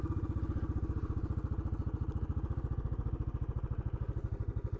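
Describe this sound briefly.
Royal Enfield Classic 500's air-cooled single-cylinder engine pulling away at low revs with an even thumping exhaust beat.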